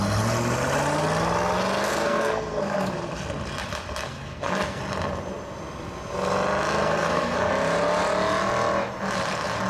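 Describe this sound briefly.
Audi RS6 C7 Avant's twin-turbo V8 breathing through Milltek straight pipes.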